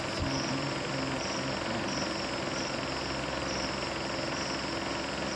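Steady low hum and hiss of background noise, with a faint high note pulsing a little under a second apart.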